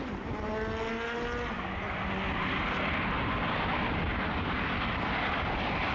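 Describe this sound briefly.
Boeing 777 jet on final approach with gear down, passing low overhead: a loud rushing jet-engine noise that builds as it approaches and stays strong as it passes, with a faint whine that slides down in pitch overhead.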